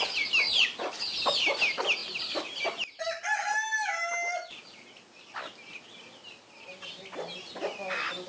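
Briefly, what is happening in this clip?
Many guinea fowl keets peeping continuously as they feed, a dense stream of short high chirps, with clucking from the mother hen.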